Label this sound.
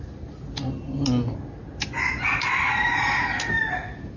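rooster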